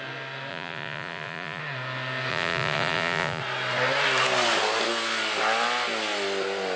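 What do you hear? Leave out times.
Fiat 500 racing cars driven hard through a hairpin one after another, their engines revving up and dropping again and again as they brake, shift and accelerate. Two cars are heard, each growing loud as it passes.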